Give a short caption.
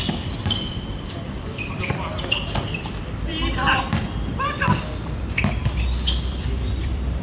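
Basketball bouncing on an outdoor hard court during a pickup game: irregular sharp thuds of the ball, with players' voices calling out between them.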